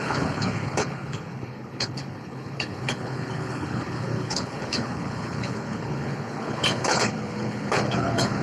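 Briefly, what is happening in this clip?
Metal parts clinking and knocking as a toothed saw blade and its mounting bracket are fitted onto an angle grinder by hand.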